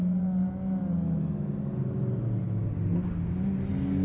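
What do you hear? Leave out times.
Mazda MX-5's four-cylinder engine under hard driving, the revs climbing and dropping again and again as it accelerates and slows.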